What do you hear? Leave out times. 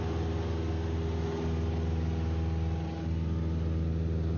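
Small private airplane's engine and propeller droning steadily in cruise, heard inside the cabin.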